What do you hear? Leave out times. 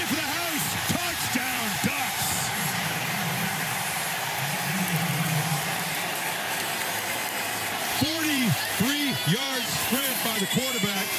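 Stadium crowd noise under a broadcast.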